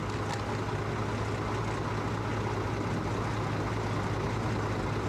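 Car engine running steadily, a low even hum heard from inside the car, with a single light click about half a second in.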